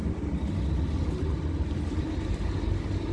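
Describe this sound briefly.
Inside the passenger cabin of a Scania K280UB bus, its Scania DC9 diesel engine running with a steady low drone.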